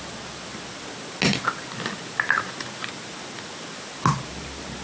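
Clicks and light ticks of a CK One glass perfume bottle being handled: a sharp click about one and a half seconds in, a few soft ticks after it, and a second sharp click near the end.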